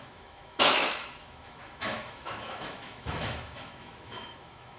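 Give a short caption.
Hammer striking metal to work a rusted bolt loose.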